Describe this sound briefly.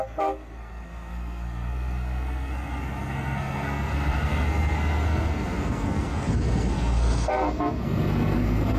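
Train horns fitted to semi-trucks, sounding chords as the trucks pass.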